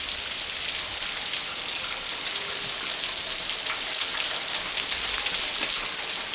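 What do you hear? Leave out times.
Water pouring and dripping down, a steady rain-like splashing with many small sharp drips through it.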